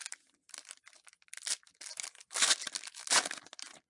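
Foil wrapper of a trading-card pack crinkling loudly as it is picked up, handled and torn open, the crackling heaviest in the second half.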